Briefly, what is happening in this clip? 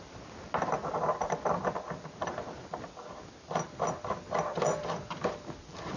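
A nut being spun by hand onto the threads of a spigot bulkhead fitting in the side of a plastic rain barrel.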